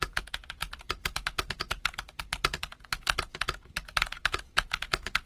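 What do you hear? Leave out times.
Fast, continuous typing on a Cidoo ABM084 mechanical keyboard fitted with Cidoo Matte switches and DS PBT Cherry keycaps: a dense, steady stream of keystrokes with no pauses.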